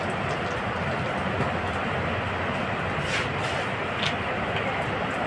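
Water running steadily from an outdoor tap and splashing as a child washes his hands under it.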